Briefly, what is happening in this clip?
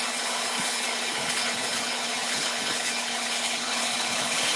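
Band saw running steadily and ripping a thick wooden plank lengthwise, a constant motor hum under the noise of the blade cutting.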